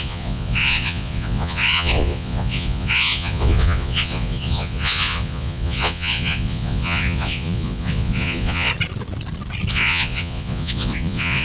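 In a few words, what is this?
grackle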